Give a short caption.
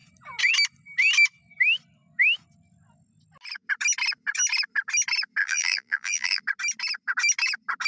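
Grey francolin calling.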